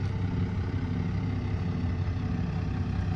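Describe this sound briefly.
Diesel pickup truck engine idling steadily as the truck creeps forward at low speed.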